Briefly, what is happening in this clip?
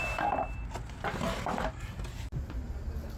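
Wooden boards clattering and knocking as they are laid out on a floor. Around them are short chime-like dings.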